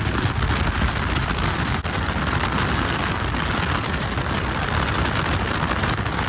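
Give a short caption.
Steady rush of wind and road noise from a moving car, heard from inside at the side window.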